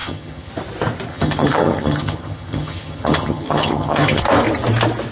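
Hands-on work at a top-load washing machine's wash basket: a sharp click at the start, then irregular knocks, clatter and metallic clinks.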